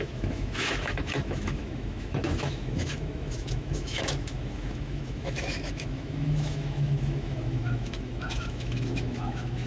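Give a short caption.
Handling noise on a work table: a string of short clicks, taps and light knocks from small parts and balsa wood being handled.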